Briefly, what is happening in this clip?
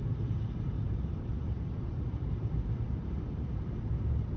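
A car cruising on an open road, heard from inside the cabin: a steady low rumble of tyre and engine noise.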